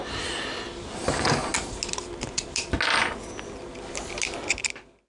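Light metallic clicks and clinks of small metal parts being handled: a steel mounting bracket and tiny Torx screws coming off an iMac graphics card. The sound breaks off for about half a second near the end.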